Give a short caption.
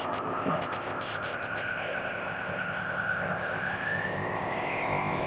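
Airbus A320 jet engines running up for takeoff.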